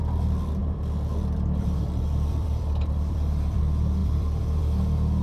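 Boat's outboard motor running at trolling speed with a steady low hum, mixed with the mechanical whirr and click of a fishing reel being cranked as a hooked salmon is reeled in on a loaded rod.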